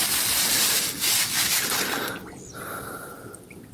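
Bait and water pouring from a plastic bag into shallow pond water, splashing, for about two seconds before it stops abruptly. Then near quiet, with a faint short tone.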